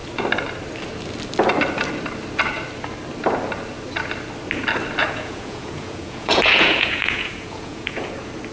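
Pool break shot: the cue ball cracks into the nine-ball rack, followed by about a second of balls clattering against each other and the cushions. Fainter scattered knocks come before it.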